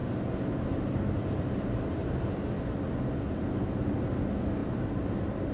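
Steady road and engine noise inside the cabin of a moving car: an even low rumble with no breaks.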